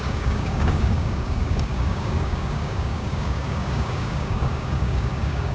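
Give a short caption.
Diesel truck engine and road noise heard from inside the cab while driving, a steady low rumble.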